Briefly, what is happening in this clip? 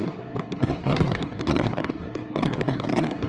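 Professional fireworks display: aerial shells and low-level effects bursting over one another in a continuous barrage, with no break.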